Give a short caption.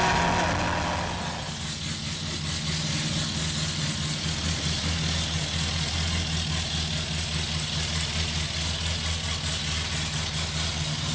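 The rebuilt 1798cc four-cylinder engine of a 1965 MGB race car with twin SU carburettors.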